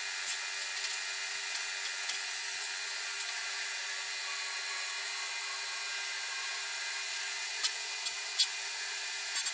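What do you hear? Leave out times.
Small wood lathe running steadily while abrasive paper is held against a spinning celery wood pen blank: a steady motor whine under a sanding hiss, with a few light clicks.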